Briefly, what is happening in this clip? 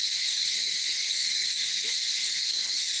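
Steady insect chorus, a constant high-pitched drone that does not change.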